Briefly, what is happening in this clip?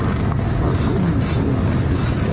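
Engines of a large pack of dirt bikes and ATVs running together, with several revving at once so their pitches rise and fall over one another over a steady low rumble.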